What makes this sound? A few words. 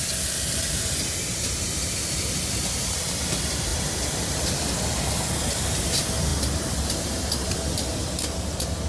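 locomotive bell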